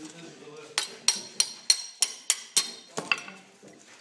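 Hammer striking with a metallic ring, about eight quick blows in a row, chipping at plaster and rubble.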